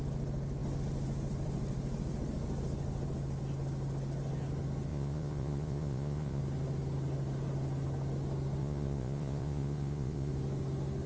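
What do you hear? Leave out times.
Robinson R44 Raven II helicopter running steadily, heard from inside the cockpit: a loud, even drone of engine and rotors with one strong low hum.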